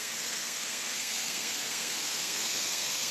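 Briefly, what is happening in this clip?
Small waterfall cascading over rocks.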